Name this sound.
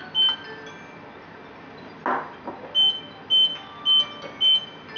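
scooter beeper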